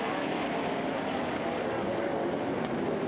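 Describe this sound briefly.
A field of winged sprint cars racing on a dirt oval, their V8 engines running hard together in a loud, continuous drone whose many pitches rise and fall as the cars throttle through the turns.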